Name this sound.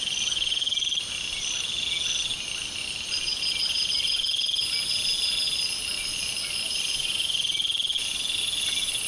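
insects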